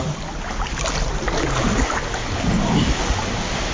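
Seawater lapping and sloshing against rock inside a sea cave, close to a microphone held at the water surface, with uneven swells of splashing about halfway through.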